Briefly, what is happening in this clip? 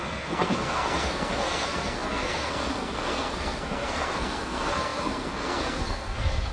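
JR Shikoku 8000 series electric express train passing through at speed.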